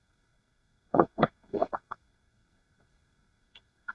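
A quick run of six or so faint key clicks about a second in, then two more near the end, as a price is looked up on a computer keyboard; otherwise quiet room tone.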